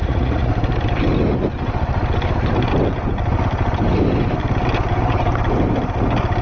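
Royal Enfield Himalayan's single-cylinder engine running steadily at low speed on a rough dirt track, with some rougher noise from the ride over the stones.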